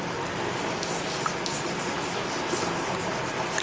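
Chalk writing on a blackboard: faint scratching with a few light taps.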